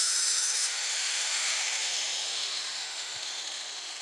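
Electric angle grinder cutting out loose old mortar between bricks, with a high grinding whine for about the first second, then the disc running free and winding down, its pitch falling slowly as it fades.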